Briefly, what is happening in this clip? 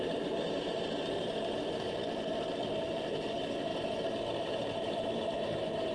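Steady underwater background noise picked up through a seabed camera's housing, a continuous mechanical hum with no breaks or distinct events.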